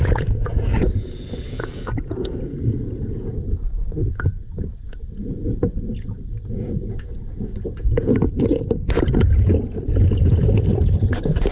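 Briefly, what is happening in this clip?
Water sloshing and gurgling around a camera held at and below the waterline: a muffled, uneven low rumble broken by short splashy bursts several times.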